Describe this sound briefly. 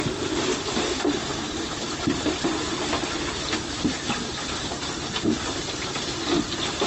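Water running from an outdoor tap and splashing.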